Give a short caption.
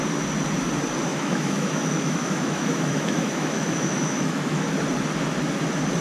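Steady rush of a shallow creek running over rocks.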